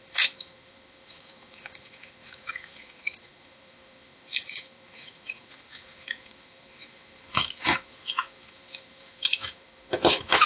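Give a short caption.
Homemade slime being handled, giving scattered small sticky clicks and pops.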